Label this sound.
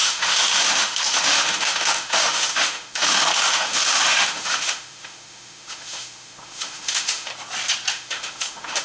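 plastic bag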